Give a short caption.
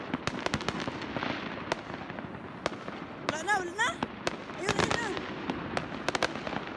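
Many fireworks and firecrackers going off at once.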